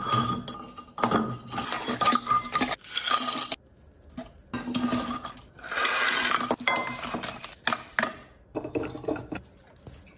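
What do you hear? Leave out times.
Kitchen clatter as ingredients are tipped into a glazed clay cooking pot: clinks and knocks of pottery and dishes in short bursts with pauses between, and a few sharp clicks.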